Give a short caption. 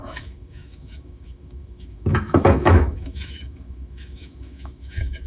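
Knocks and thuds from a Carcano M91 rifle's wooden stock and parts as they are handled and set down on a wooden workbench.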